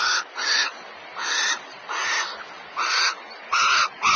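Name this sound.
barn owl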